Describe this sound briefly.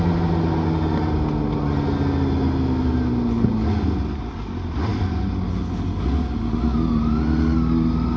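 Suzuki GSX-S750 inline-four motorcycle engine running under way.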